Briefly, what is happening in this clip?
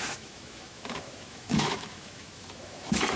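A kitten's claws and paws scratching and knocking on a cardboard box: irregular taps and scrapes, a few of them sharp and loud.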